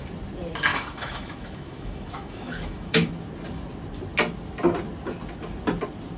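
A handful of separate sharp clinks and knocks, about five spread over several seconds, over low room noise.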